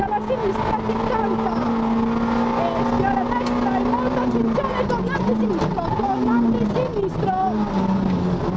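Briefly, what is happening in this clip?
Peugeot 106 Group N rally car's four-cylinder engine heard from inside the cabin, driven hard at high revs.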